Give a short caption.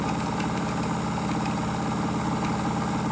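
Modified Miele W1 toy washing machine running, its small electric motor turning the drum with a steady hum.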